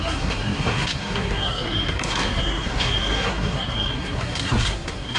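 Market stall background noise: a steady low rumble with scattered knocks and clicks, a thin high steady tone through the middle, and one louder knock about five seconds in.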